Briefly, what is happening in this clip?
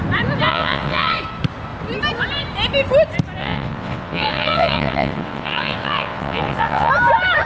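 High-pitched women's voices shouting and calling out in short bursts across the pitch during open play, with a few sharp thuds of the football being kicked.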